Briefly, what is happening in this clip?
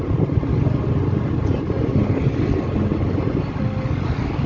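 Motorcycle engine running while riding, heard from the rider's seat: a steady low engine hum under continuous road and wind rush.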